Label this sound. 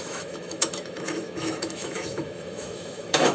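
electric drill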